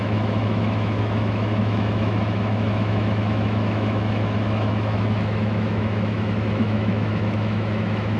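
A steady low machine hum over an even background hiss.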